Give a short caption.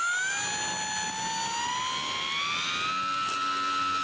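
E-flite Apprentice S 15e RC trainer's brushless electric motor and propeller, heard from on board the plane. It whines steadily.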